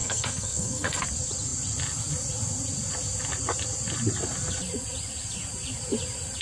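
Steady high-pitched chorus of insects, with a few faint scattered clicks and taps over a low background rush.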